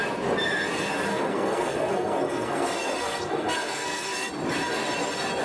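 Covered hopper freight cars rolling past close by, their steel wheels rumbling steadily on the rails with thin high squeals from the wheels.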